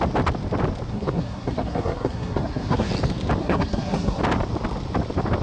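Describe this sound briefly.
Wind buffeting the microphone of a camera on a moving motorcycle, in irregular gusts over steady road noise.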